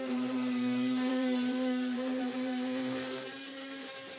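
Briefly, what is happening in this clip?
Small electric cutting tool running steadily while cutting the hood's sheet metal, a high even whine whose pitch wavers slightly as the blade loads up.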